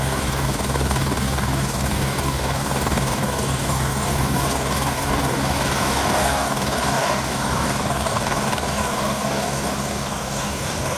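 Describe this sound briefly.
Airbus H125 helicopters running on the ground, their single turboshaft engines and rotors making a steady, loud beat.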